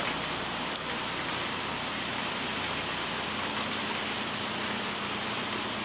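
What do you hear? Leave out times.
Steady, even rushing noise like rain, with a faint low hum underneath.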